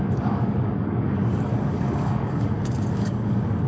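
Steady low rumble of road and engine noise inside a moving car's cabin, with a few faint light rattles.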